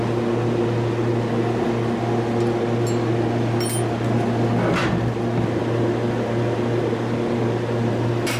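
Steady mechanical hum, with a couple of short metallic clicks and scrapes about halfway through and near the end as a gear puller is fitted onto a compressor pulley.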